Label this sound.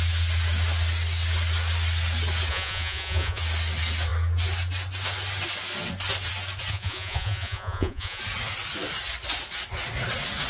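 spray can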